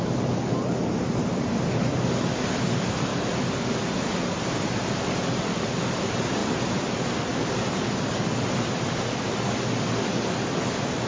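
Steady rushing noise of a sightseeing boat under way on the canal, its engine running under the wash of water. The high hiss grows louder about two and a half seconds in.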